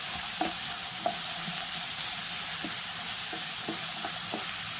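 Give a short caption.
Onion sizzling in hot oil in a frying pan, a steady hiss, with a utensil clicking against the pan as it is stirred.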